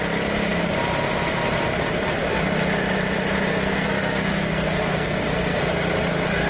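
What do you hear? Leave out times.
Quarter midget race car's single-cylinder engine running at speed, heard onboard.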